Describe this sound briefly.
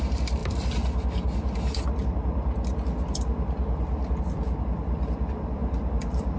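Steady low rumble inside a Rolls-Royce car cabin, with a few soft mouth clicks from chewing food.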